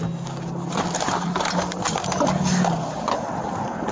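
Irregular clicks and rustling of clothing and gear rubbing on a body-worn camera as the officer moves on foot, with a low steady hum that stops about three seconds in.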